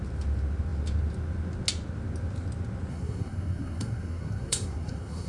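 Category 6 data jacks snapping into a patch panel's faceplate frame: light plastic ticks and two sharp clicks, about one and a half seconds in and about four and a half seconds in, over a low steady hum.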